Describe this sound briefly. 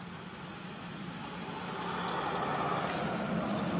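Motor traffic.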